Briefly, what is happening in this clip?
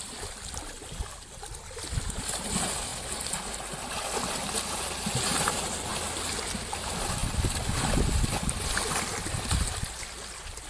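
Water splashing and sloshing as an Asian elephant rolls and plays in a muddy river.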